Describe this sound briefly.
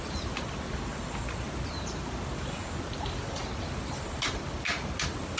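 Long bamboo-handled garden tool striking and scraping the soil.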